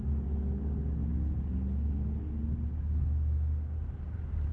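Steady low rumble of a running motor vehicle close by, with a faint wavering hum over it in the first three seconds.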